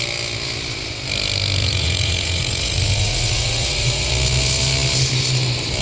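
Go-kart engine running hard on track, heard from an onboard camera with wind noise over the microphone; the revs drop briefly about a second in, then climb steadily again.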